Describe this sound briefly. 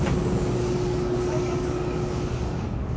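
Station platform noise beside a standing Narita Express train.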